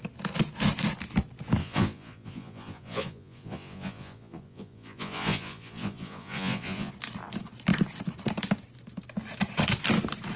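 Cardboard shipping box being opened by hand: packing tape tearing and cardboard and packing material rustling and crinkling, with sharp knocks and clicks in irregular bursts.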